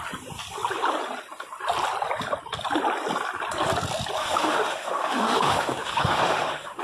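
Shallow river water sloshing and splashing irregularly around wading boots and a hooked fish being drawn onto the bank at the water's edge.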